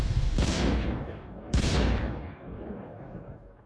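A Canada goose honks once at the very start, then two shotgun shots ring out about a second apart, each echoing and fading slowly. The sound cuts off abruptly near the end.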